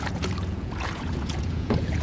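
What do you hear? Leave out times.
Kayak paddling.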